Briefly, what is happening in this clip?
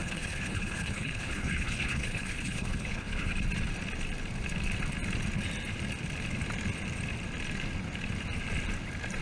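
Mountain bike rolling down a rough gravel road: a steady rumble and rattle, with two sharp knocks.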